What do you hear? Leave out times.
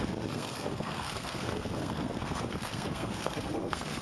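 Steady, loud wind noise buffeting the microphone, over the wash and splash of choppy water around a small boat under sail.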